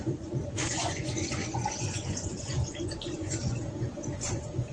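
Water poured from a copper bottle into a drinking glass, a faint trickle, with a light knock about a second in.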